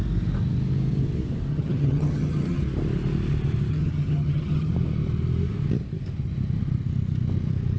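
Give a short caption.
Motorcycle engine running at low speed in slow traffic.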